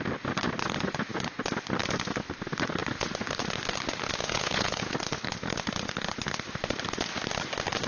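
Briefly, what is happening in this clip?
Pyro Planet Blueberry Moonshine firework fountain burning, with a dense, rapid crackle throughout.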